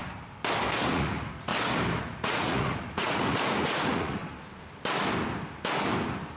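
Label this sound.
gunshot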